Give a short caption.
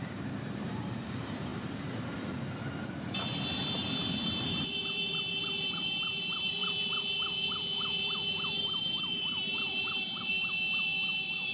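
Procession of cruiser motorcycles riding past, their engines making a deep steady rumble.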